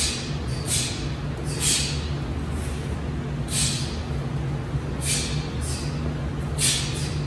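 Two people performing a taekwondo form at testing speed: short, sharp hissing bursts, roughly one a second, as each block and strike is thrown, over a steady low hum.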